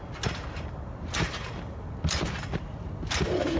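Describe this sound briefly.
Backyard trampoline being jumped on.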